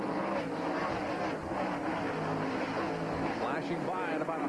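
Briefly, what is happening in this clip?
A pack of NASCAR stock cars racing at speed, their V8 engines running together as a dense, steady drone.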